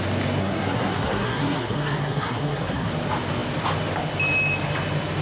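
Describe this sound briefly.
Singapore MRT train standing at the platform, its equipment humming steadily, while a high-pitched door warning tone beeps in short runs.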